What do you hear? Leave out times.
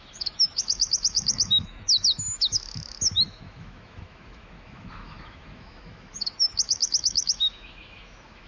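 Eurasian wren singing.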